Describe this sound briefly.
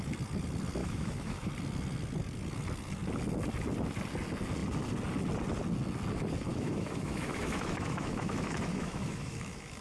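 Wind buffeting the camera's microphone as an Orbea Rallon enduro mountain bike rides fast over rough gravel singletrack: a steady rumble of wind and tyres with frequent knocks and rattles from the bike over bumps.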